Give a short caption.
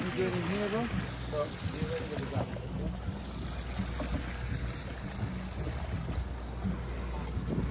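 Boat engine running with a steady low drone.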